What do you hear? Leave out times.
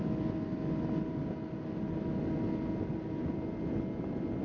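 HobbyKing Bix3 trainer's electric motor and pusher propeller whining in flight, heard from on board over a rush of air.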